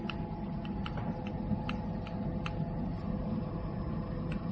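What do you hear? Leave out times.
Steady electrical hum of a laser repair machine, with a few thin steady tones over a low rumble.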